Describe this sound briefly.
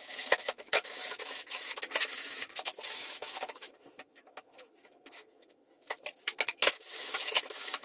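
Einhell cordless jigsaw cutting plywood in two runs.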